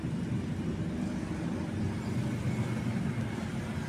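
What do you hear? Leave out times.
Steady low rumble of background vehicle noise.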